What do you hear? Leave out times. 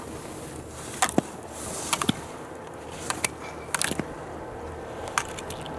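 Skis scraping on snow as slalom racers turn through the gates, with irregular sharp clacks as gates are struck.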